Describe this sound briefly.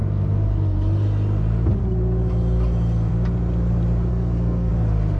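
Diesel engine of a compact construction machine running steadily, its note sagging and recovering a few times as the hydraulics take load.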